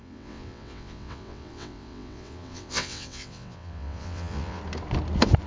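Clicks and rattles of someone moving about inside a car. A low rumble comes in about three and a half seconds in, with two heavy thumps soon after.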